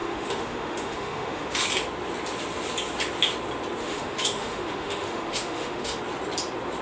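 Eating sounds: scattered small clicks, crackles and smacks as hands pick apart grilled chicken and mouths chew, with a short burst of crackling a little after two seconds, over a steady low room hum.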